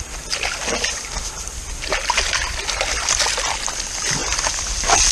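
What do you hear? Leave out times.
A hooked golden perch (yellowbelly) sloshing and splashing at the creek surface as it is played in on a spinning rod, in a run of uneven splashes and small knocks.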